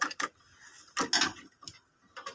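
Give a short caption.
Irregular clicks, taps and scrapes of a screwdriver and wiring being worked at the terminals inside a metal control panel, with a few brief rustles.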